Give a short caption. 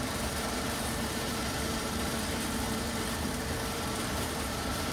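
Quarry chain saw machine for stone, a Dazzini TCI260VH, running steadily: a constant mechanical hum with a high whine held at an even level.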